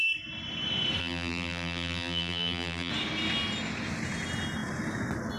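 Busy street traffic: a steady mix of vehicle engines and tyre noise on a wet road.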